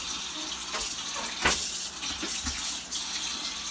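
Kitchen sink tap running steadily, with a couple of knocks from things handled at the sink.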